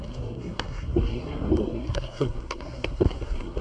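Stunt scooter wheels rolling on concrete with a steady low rumble. Several sharp clicks and knocks from the deck and bars come through it as a double fingerwhip is thrown and landed, the strongest a little after three seconds in.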